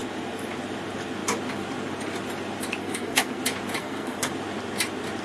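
Hand screwdriver turning a motherboard screw into its standoff in a metal PC case: a dozen or so small, sharp, irregular clicks and ticks of the tip and screw against metal, over a steady low hiss.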